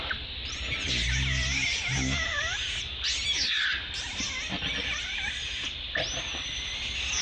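Baby long-tailed macaque crying in a string of high, wavering screams that glide up and down in pitch, with a loud cry about three seconds in and a long held cry near the end: an infant's tantrum.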